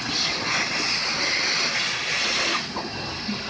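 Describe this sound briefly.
Shop vacuum running, air rushing into its hose as it sucks up drilled plastic shavings.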